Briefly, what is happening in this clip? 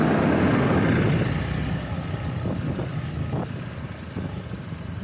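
A motorcycle and the scooter and motorcycle traffic around it, heard from the rider's seat.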